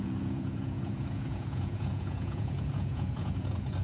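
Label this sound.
car engines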